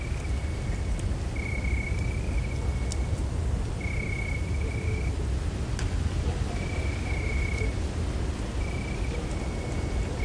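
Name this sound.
cricket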